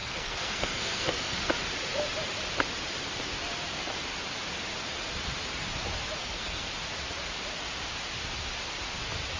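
Steady rush of water from a waterfall, with a few light knocks a half to two and a half seconds in.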